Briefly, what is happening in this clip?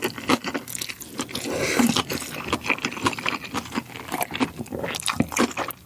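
Close-miked eating sounds: Chapagetti black-bean instant noodles slurped and chewed, a constant run of wet mouth clicks and smacks.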